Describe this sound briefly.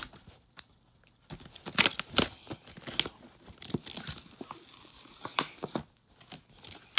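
Hard clear-plastic clamshell packaging being cut and pried open by hand.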